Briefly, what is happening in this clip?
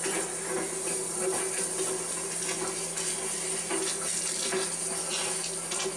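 Railway wagons rattling and clanking as the train rolls slowly along the track, with irregular metallic clinks over a steady hum.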